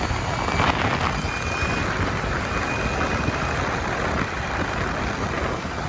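Steady rush of wind and road noise from an Ather 450X electric scooter riding at about 70 km/h, with a faint high whine that comes and goes.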